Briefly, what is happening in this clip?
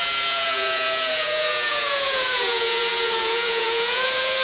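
Die grinder with a 2-inch Scotch-Brite wheel deburring the edge of a long aluminium stiffener: a whine over a hiss, its pitch wavering as the wheel is worked along the edge.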